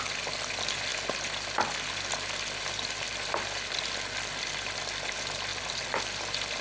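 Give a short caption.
Hot oil sizzling steadily as mushrooms fry in a pan, with four sharp taps of a chef's knife on a wooden cutting board as green olives are sliced.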